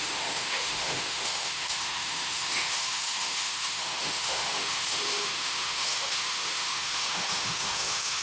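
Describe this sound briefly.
Pork belly and shrimp sizzling on a grill pan over a portable butane stove: a steady hiss with scattered small pops and ticks.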